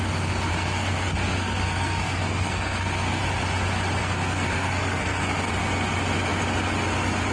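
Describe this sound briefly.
John Deere row-crop tractor engine running steadily under load as it pulls a PTO-driven pull-type combine through the field.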